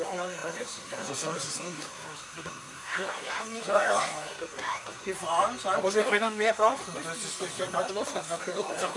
Siller-Straße, Strasshof an der Nordbahn, Österreich - locomotive ride
Eisenbahnmuseum Strasshof: short passenger ride with historic steam locomotive
Niederösterreich, Österreich, 1 May 2022